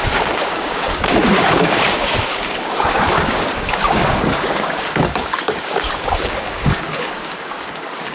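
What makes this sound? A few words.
river water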